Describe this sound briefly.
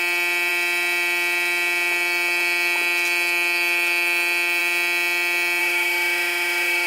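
Electric air compressor running, a steady buzzing hum at one unchanging pitch.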